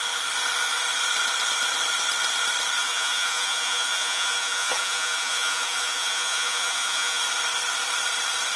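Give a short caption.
Wood lathe spinning a pepper mill blank while a cloth applicator is rubbed on the turning wood.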